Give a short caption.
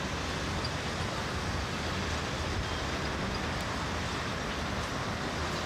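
Steady low engine rumble mixed with traffic noise, from a Bangladesh Railway diesel locomotive approaching at a distance.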